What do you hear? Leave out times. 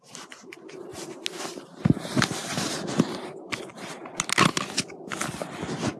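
Plastic body of a Samsung SCH-N370 mobile phone being handled while its back cover and battery are taken off: a run of scrapes and sharp plastic clicks.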